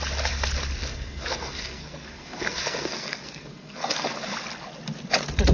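A hooked bass splashing and thrashing at the water's surface in uneven bursts as it is played to the boat. About five and a half seconds in, sudden louder knocks and thumps as the fish is swung up onto the boat.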